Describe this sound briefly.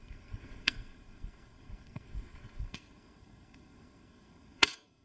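Shotgun shots, about seven at uneven intervals.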